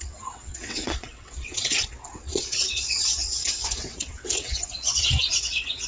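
Footsteps and rustling through grass and dry leaf litter, with scattered crunches and snaps of twigs underfoot.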